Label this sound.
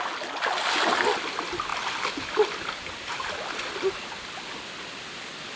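water splashing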